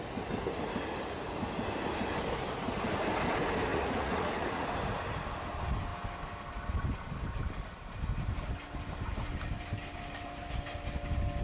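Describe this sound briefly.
Express train coaches rushing past at speed, wheels clattering over the rail joints.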